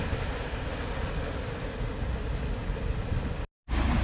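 Wind buffeting the camera microphone: a steady, rumbling rush. It cuts out to silence for a moment near the end, then carries on.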